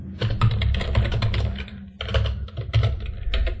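Typing on a computer keyboard: a quick run of keystrokes, a short pause about two seconds in, then another run.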